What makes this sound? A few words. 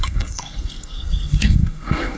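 fish splashing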